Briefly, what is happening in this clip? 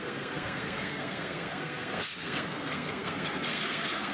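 Victorian steam beam engine built by James Watt & Co. running: a steady clatter and knocking of its valve gear and rods.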